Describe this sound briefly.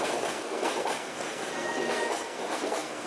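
Passenger trains running past close by on curved track, a steady rolling rumble of wheels on rail.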